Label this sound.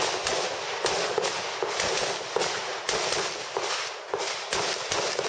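handgun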